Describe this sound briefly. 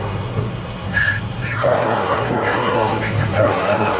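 CSX diesel freight locomotives sounding their horn for a grade crossing.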